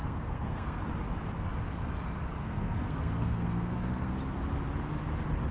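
Steady road-traffic rumble, with one vehicle's engine rising in pitch as it speeds up past, from about halfway through until near the end.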